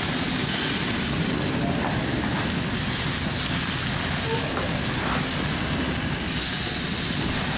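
Black grouper fillets sizzling on a hot grill grate as the pieces are laid down. The sizzle swells about half a second in and again near the end.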